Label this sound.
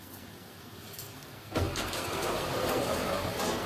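elevator door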